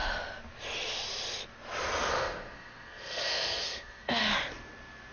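A woman breathing hard through her open mouth in airy huffs, about one a second, from the burn of very spicy chicken wings; one sharper, louder gasp comes about four seconds in.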